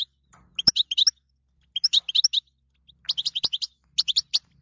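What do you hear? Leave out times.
European goldfinch twittering: quick, high chirps run together in short phrases with brief pauses between them.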